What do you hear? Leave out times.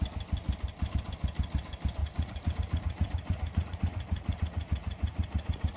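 Yamaha Sniper MX135's single-cylinder four-stroke engine running through a kalkal (gutted stock) exhaust.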